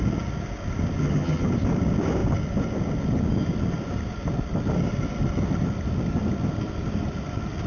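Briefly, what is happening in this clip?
Wind buffeting and road rumble on the microphone of a handlebar-mounted camera on a road bicycle riding at speed, a loud, steady, fluttering low rumble.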